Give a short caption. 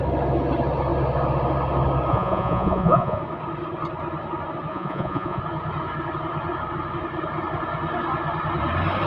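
An off-road 4x4's engine revving up and down in repeated swells as the vehicle climbs a steep dirt slope on a winch cable.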